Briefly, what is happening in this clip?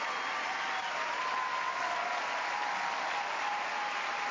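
Large theatre audience applauding, a steady sustained ovation.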